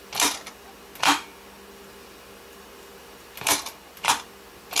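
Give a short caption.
Sharp plastic clicks from a pull-apart Olaf snowman toy as its head is pushed down and let back up to change his facial expression. The clicks come mostly in quick pairs, about eight presses in all.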